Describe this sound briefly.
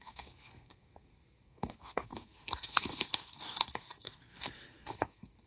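Hands handling paper planner pages and stickers: soft rustles, taps and small peeling sounds in two clusters.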